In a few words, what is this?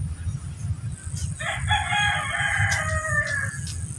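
rooster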